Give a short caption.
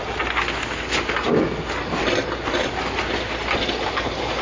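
Light, irregular clicks and taps as a Bernese mountain dog walks about on wooden deck boards.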